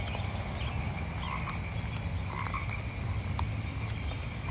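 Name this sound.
frog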